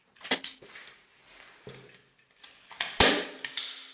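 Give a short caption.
An automatic upholstery staple gun driving staples through fabric into a chair seat board: a run of sharp clicks and snaps.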